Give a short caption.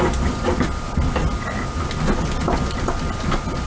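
Flat plastic smoothing tool rolling a rope of soap dough back and forth on plastic sheeting: faint, irregular rubbing and crinkling strokes with light clicks, over a faint steady high hum.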